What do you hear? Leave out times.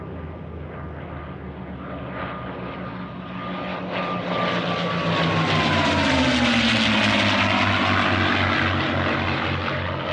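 A pair of P-51 Mustangs' Packard Merlin V-12 engines droning steadily in formation flight.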